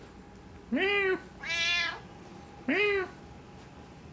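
Siamese cats meowing: three loud meows about a second apart, each rising and then falling in pitch, the middle one higher.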